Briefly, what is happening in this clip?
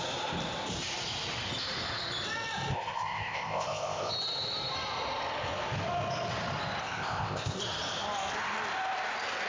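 Live basketball game sound in a large gym: a ball dribbled on the hardwood court, sneakers squeaking in short sliding chirps, and voices calling out across the hall, all with a roomy echo.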